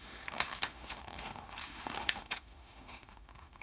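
Pages of a picture book being turned by hand: paper rustling and crinkling with a few sharp flicks, the sharpest about two seconds in.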